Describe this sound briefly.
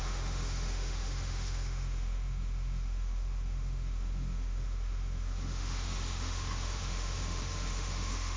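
2011 Corvette ZR1's supercharged 376-cubic-inch LS9 V8 idling steadily, with a deep, low sound.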